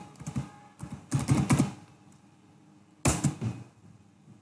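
Computer keyboard being typed on: a few quick keystrokes in small groups, then a louder keystroke about three seconds in.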